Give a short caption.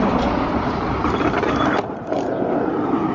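Skateboard wheels rolling on a concrete footpath.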